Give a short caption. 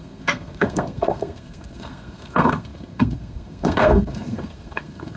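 Split firewood being stacked by hand: an irregular series of wooden knocks and clatters as logs are set down against one another.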